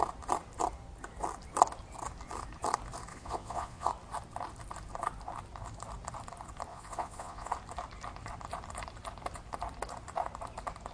Court-St.-Étienne, Belgique - Rabbit eating
Clovis the rabbit is eating some carrots.